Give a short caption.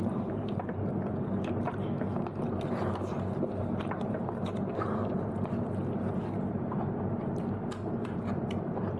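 A person eating close to the microphone: chewing and biting into meat curry, with scattered clicks and scrapes. A steady low hum runs underneath.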